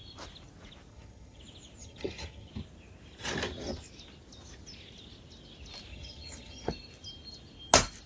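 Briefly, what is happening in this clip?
A hatchet chopping wood on a chopping block.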